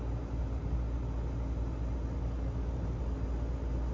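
New Lennox air-conditioning condenser running steadily: a continuous low compressor hum under the even rush of the condenser fan.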